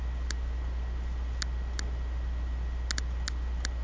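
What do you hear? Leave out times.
Computer mouse buttons clicking at irregular intervals, several as quick pairs, over a steady low hum.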